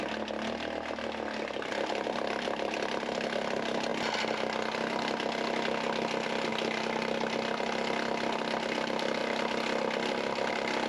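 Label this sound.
outboard motor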